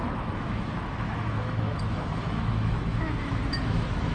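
Steady street traffic noise of cars and motorbikes passing on the road, with a constant low engine rumble.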